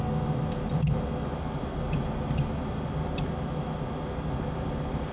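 A scattering of computer mouse and keyboard clicks, about six, the loudest a knock about half a second in, over a faint steady hum.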